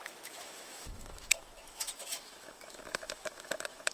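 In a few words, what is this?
campfire stove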